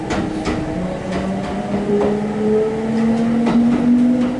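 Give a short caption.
Kintetsu 1259 series electric train heard aboard the motor car, first with a steady hum while standing.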